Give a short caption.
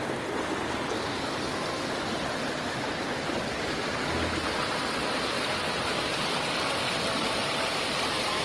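Steady rushing of flowing water, like a stream or river running past.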